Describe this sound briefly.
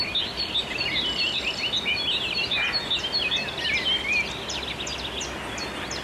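A chorus of small songbirds singing, full of quick chirps and trills, with a louder run of sharp, rapid notes.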